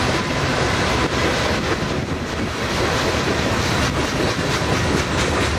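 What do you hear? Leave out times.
A freight train's steel-wheeled covered hopper cars rolling past, with a steady rumble and clatter of wheels on the rails and a faint steady ringing tone over it.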